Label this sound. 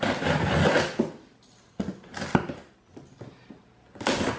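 cardboard box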